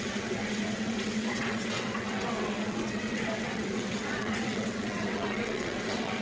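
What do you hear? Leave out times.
Eggs sizzling on a hibachi flat-top griddle, with a couple of sharp metal clinks from the chef's spatula, over restaurant chatter and a steady low hum.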